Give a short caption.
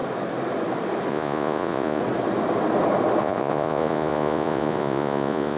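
Automatic car wash machinery, heard from inside the car's cabin.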